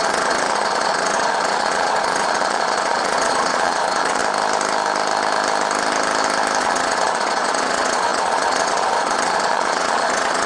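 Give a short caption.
Tartan 22 cc model aircraft engine, converted to spark ignition, running on a test stand and turning its propeller.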